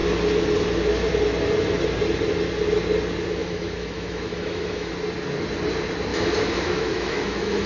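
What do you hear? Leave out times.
Taipei Metro Wenhu Line rubber-tyred automated train running along its elevated guideway, heard from inside.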